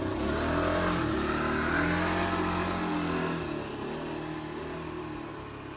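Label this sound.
vehicle engine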